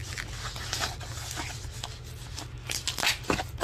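Protective paper wrapping on a new bag strap rustling and crinkling as it is handled and unwrapped, with a few sharp crackles about three seconds in.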